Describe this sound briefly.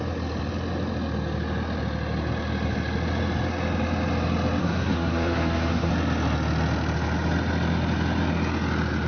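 Sonalika DI-50 RX tractor's diesel engine running steadily under load as it drags a rear tillage implement through a flooded paddy field.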